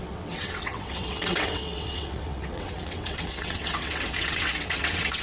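Hot oil in a small tempering pan on a gas flame starts sizzling about half a second in, as mustard seeds go in. A short metallic clink follows, then the oil crackles and pops densely.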